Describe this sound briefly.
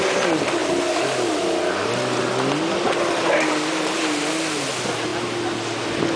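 Racing jet ski (personal watercraft) engines running hard around the course, their pitch rising and falling as the riders throttle up and back off through the turns. Several engines are heard at once, at different pitches.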